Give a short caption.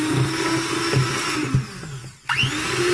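A few light taps.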